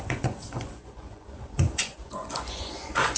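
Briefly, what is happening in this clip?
Light clicks and taps of a small precision screwdriver turning out the tiny screws of a phone's plastic inner frame.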